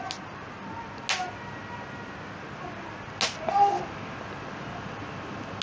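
Three sharp clicks about two seconds apart over faint room noise, with a softer click just after the start.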